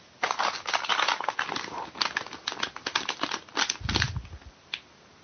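Shiny plastic blind-bag packaging crinkling as it is picked up and handled, a run of crackles from about half a second in until near the end. A low thump comes near the end.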